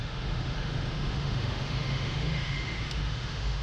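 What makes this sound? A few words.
traffic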